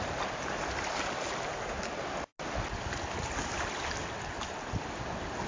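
Wind buffeting the microphone over waves washing against a rocky sea shore, a steady noise broken by a brief dropout about two seconds in.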